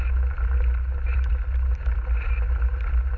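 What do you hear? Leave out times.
Mountain bike ridden fast over a wet, muddy forest track: a steady heavy low rumble of tyre and wind noise on the action camera's microphone, with a few sharp clicks and knocks from the bike.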